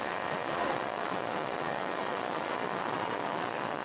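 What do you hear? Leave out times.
Steady city background roar, a constant din of traffic, with no distinct events standing out.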